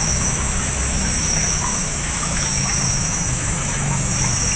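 Steady, high-pitched chorus of insects, continuous and without pauses.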